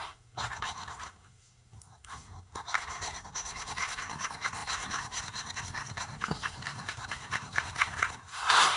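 A gold-plated chain rubbed quickly back and forth on a gold-testing stone, a dense run of fast scratching strokes from about two and a half seconds in until near the end, with a few lighter scrapes before it; it lays down a streak of metal for an acid test of its gold content. A short, louder rustle comes near the end.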